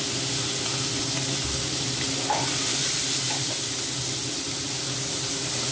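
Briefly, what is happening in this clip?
Small tangra catfish frying in a little hot oil in a kadai: a steady sizzle that starts abruptly as the fish go into the hot pan.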